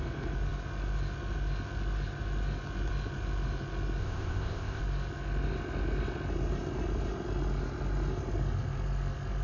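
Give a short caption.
2021 Toyota GR Supra's turbocharged 3.0 L inline-six idling steadily in Park, heard from inside the cabin as a low rumble with a slow, even pulse.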